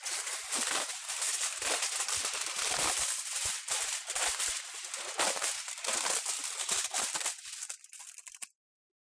Sound effects > Objects / House appliances
ripping-off-aluminium-foil
Aluminum foil being torn from its roll. Recorded with Zoom H6 and SGH-6 Shotgun mic capsule.
foil, tear, aluminium, kitchen